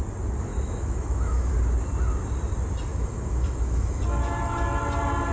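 Approaching diesel freight train's locomotive horn sounding a long, steady multi-note chord, starting about four and a half seconds in, over a low rumble.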